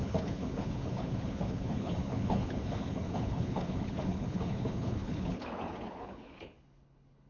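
Rotating watch-testing machine running: a steady mechanical rumble with irregular light clicks and rattles, which fades and stops about six and a half seconds in, leaving a faint low hum.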